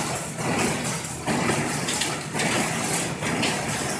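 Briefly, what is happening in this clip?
Corrugated cardboard partition assembly machine running: a steady mechanical hum with repeated short knocks and clatter as its press heads cycle.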